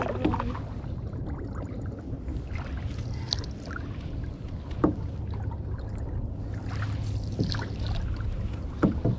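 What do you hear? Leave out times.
Canoe paddling.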